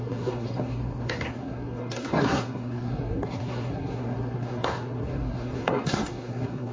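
Kitchen tools being put away: a metal knife and a wooden rolling pin set down on a wooden cutting board, giving a handful of short clatters and knocks, the loudest about two and a half seconds in. A steady low hum runs underneath.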